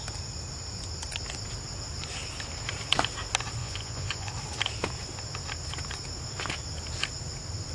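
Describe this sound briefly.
Steady high-pitched drone of insects in the forest, held at two pitches, with scattered small clicks and taps of macaques picking up and eating peanuts on a stone.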